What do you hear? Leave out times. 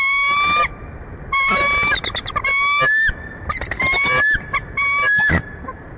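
A pair of bald eagles calling together: loud bouts of high-pitched, rapid piping chatter, each a quick run of short upward-sliding notes, broken by brief pauses. This is territorial alarm calling at an intruding immature bald eagle.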